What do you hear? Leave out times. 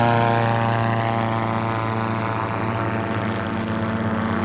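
Volkswagen air-cooled flat-four-powered gyrocopter engine and propeller droning as the gyros fly overhead.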